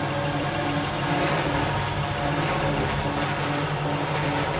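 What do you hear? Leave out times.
An eight-rotor MikroKopter multicopter's electric motors and propellers whir steadily as it flies away.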